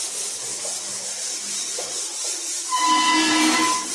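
Whiteboard duster wiping across a whiteboard, a steady scrubbing hiss, rising into a squeak near the end.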